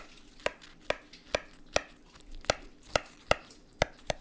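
Serrated knife sawing through the crisp, dark-browned mozzarella top of a baked lasagna in a glass dish. It makes a series of sharp crunches, about two or three a second.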